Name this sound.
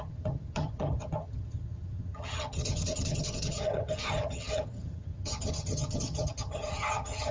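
marker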